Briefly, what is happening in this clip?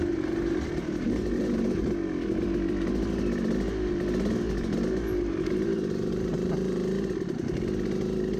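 Dirt bike engine running while riding along a trail, its pitch wavering up and down with the throttle.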